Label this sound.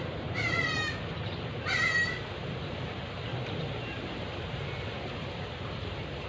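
goat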